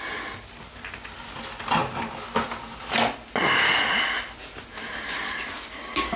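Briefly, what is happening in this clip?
Metal hand scraper scraping old wax off a toilet closet flange and the wood floor around it, in irregular strokes with sharp clicks and clatters of the blade.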